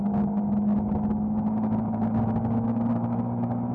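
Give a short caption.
Suzuki Gixxer SF250's single-cylinder engine running under load while riding.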